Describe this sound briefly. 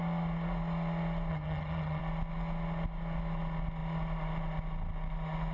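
Suzuki GSX-R1000 sportbike's inline-four engine heard from on the bike at track speed, its pitch falling as the rider slows for corners and rising again on the throttle out.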